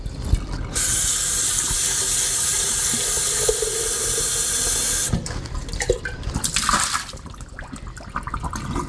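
Kitchen faucet running into a stainless steel thermal coffee carafe, rinsing out a salt-and-lemon cleaning mix; the tap comes on about a second in and is shut off about five and a half seconds in. Knocks and clanks of the metal carafe against the sink and water tipped out of it come before and after.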